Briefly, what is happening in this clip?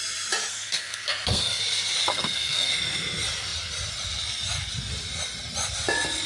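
Hot coconut oil poured from a glass bowl into an aluminium pot on a gas burner, with a few sharp clinks of glass and metal over a steady hiss.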